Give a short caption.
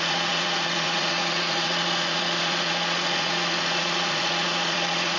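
Cincinnati milling machine running a 3-flute end mill through a roughing cut across the top face of a metal engine cylinder: a steady machining whine of spindle and cutter.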